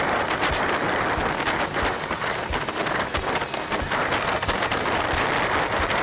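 Wind and water rushing along a Sunfish sailboat's hull under sail, with a steady patter of small splashes.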